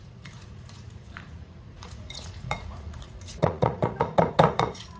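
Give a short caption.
Metal fork clinking and scraping against a ceramic bowl while mashing boiled eggs with mayonnaise.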